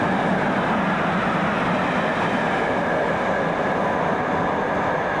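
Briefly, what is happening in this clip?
Train running through the station at speed: a steady rush of wheel and rail noise.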